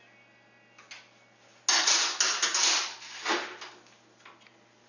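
Metal wrench clinking and scraping as the counter nut on the low band adjusting pin of a 4L30-E automatic transmission is tightened: a quick run of loud metallic strokes starting about two seconds in and ending at about three and a half seconds.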